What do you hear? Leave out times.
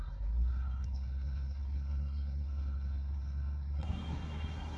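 Heavy diesel earthmoving machinery running with a low drone that dips briefly a couple of times, while a reversing alarm beeps steadily.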